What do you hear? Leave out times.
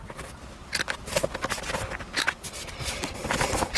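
Handheld corner-rounder punch snapping through the corners of paper art prints, a sharp click with each cut at irregular intervals, with the rustle of the prints being handled and turned between cuts.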